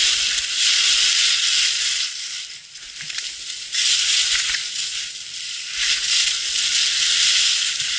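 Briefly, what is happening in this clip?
Skis carving down a hard-packed, scraped piste.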